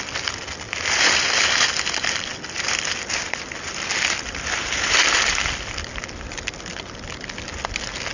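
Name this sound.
footsteps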